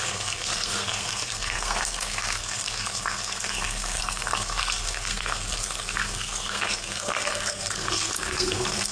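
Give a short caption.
Sliced onions frying in hot oil and ghee in a wok: a steady sizzle scattered with small crackles and pops.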